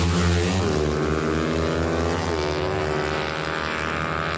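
Small drag-racing motorcycle engine at full throttle, its pitch climbing and then shifting at gear changes about half a second in and again about halfway through.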